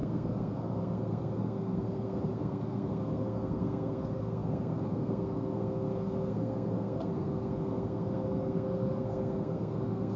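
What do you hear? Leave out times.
Steady airliner cabin noise while taxiing, with the jet engines at idle. It is a constant low rumble with two steady humming tones over it.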